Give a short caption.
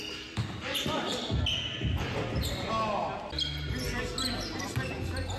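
A basketball bouncing and being dribbled on a hardwood gym floor, with repeated sharp knocks, short high squeaks and players' voices, all echoing in a large hall.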